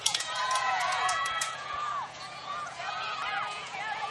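Distant overlapping shouts and calls from ultimate frisbee players and the sideline across an open field, with a few sharp claps in the first second and a half.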